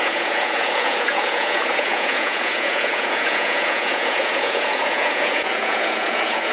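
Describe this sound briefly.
Electric wet grinder running steadily, its stone roller turning in the steel drum and grinding tomato chutney to a paste.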